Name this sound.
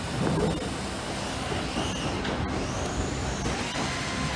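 electric screwdriver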